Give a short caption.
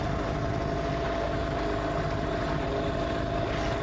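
Outboard engine of a small inflatable rescue boat running steadily under way, a constant droning note.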